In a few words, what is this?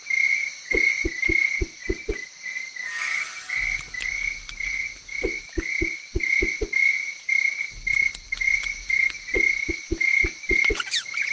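frog chorus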